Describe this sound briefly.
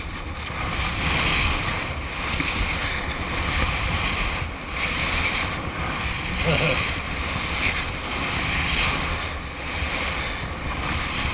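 Skis swishing through fresh powder snow in a run of linked turns, the hiss swelling and fading with each turn, over wind rumbling on the microphone.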